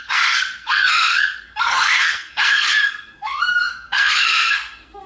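A small dog crying out in a run of about seven loud, shrill yelps, each about half a second long, while held for an injection at the vet.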